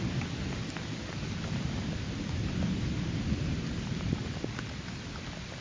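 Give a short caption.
Thunder rumbling over steady rain.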